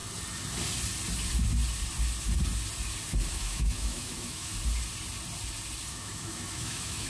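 Kitchen tap running into a stainless steel sink while something is rinsed, with a few light knocks against the sink; the water shuts off just before the end.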